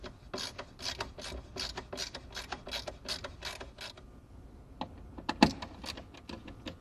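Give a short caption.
Screwdriver turning screws out of the plastic lower dashboard trim of a Mercedes-Benz W211: faint clicking and ticking of the tool and screws against the plastic.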